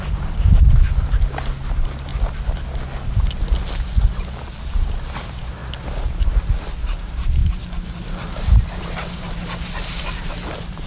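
Footsteps of a person walking through tall, dry grass: irregular low thumps from the footfalls and the body-mounted camera, with grass brushing.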